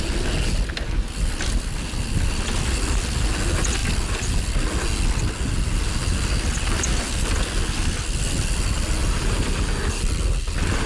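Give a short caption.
Santa Cruz Hightower Plus mountain bike riding fast down a dirt trail: tyres running over dirt and roots and the bike rattling, under a heavy low rumble of wind on the microphone.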